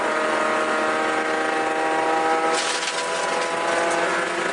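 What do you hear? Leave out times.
Cabin sound of a Spec Miata's (Mazda MX-5 Miata) four-cylinder engine running hard under race load.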